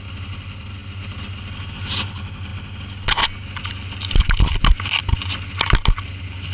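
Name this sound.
snowmobile engine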